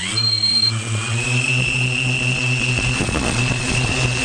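Multirotor drone's electric motors and propellers whining steadily over an even low hum. The pitch dips at the start and climbs back over the next second or so. A short high beep sounds about half a second in.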